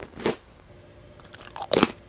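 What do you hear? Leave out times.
Crisp, hard baked egg-and-flour cracker (niwaka senbei) being bitten and chewed: a first sharp bite.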